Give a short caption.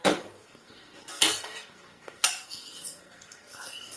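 Metal utensil knocking and scraping inside a stainless-steel pot while cooked green beans are served out of it: irregular clanks, a few of them ringing briefly.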